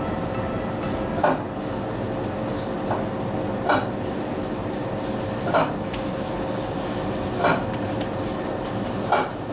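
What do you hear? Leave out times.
Green chillies and capsicum strips stir-frying in a non-stick kadai with a steady sizzle.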